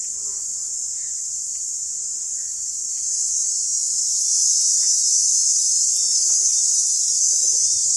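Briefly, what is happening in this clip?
Steady, high-pitched chorus of forest insects.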